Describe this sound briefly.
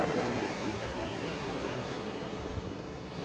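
Sea surf washing onto the beach, with wind buffeting the microphone.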